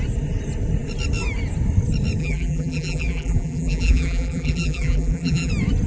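Low rumble of wind on the microphone, with birds calling over the wetland in repeated short, falling notes, several at once.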